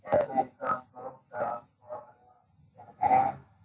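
A person's voice speaking in short, broken phrases over a video-call link, with a pause of about a second before a final short phrase.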